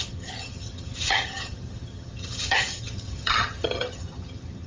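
Chef's knife cutting an onion into chunks on a wooden cutting board: a few separate sharp knocks of the blade striking the board, about a second apart.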